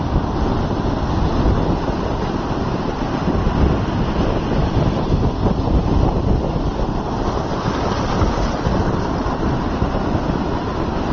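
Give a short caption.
Ocean surf breaking and washing up the sand close by: a steady rushing noise of waves, with wind rumbling on the microphone.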